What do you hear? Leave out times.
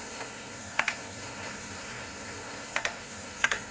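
Keystrokes on a TRS-80 computer keyboard, typed slowly and irregularly with a few quick clusters, entering a command to load a program. A steady low hum runs beneath.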